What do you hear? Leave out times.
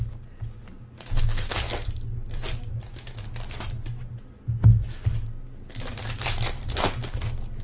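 Trading-card pack wrappers crinkling and tearing in repeated bursts as packs are ripped open and handled.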